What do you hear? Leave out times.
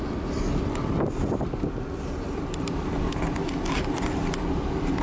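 Vehicle cab noise while driving on a dirt road: a steady engine and tyre rumble, with scattered light ticks.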